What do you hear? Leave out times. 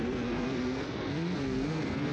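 KTM 250 EXC TPI single-cylinder two-stroke engine revving up and down under hard riding, the revs climbing and dropping in waves several times, over constant wind rush on a helmet-mounted camera.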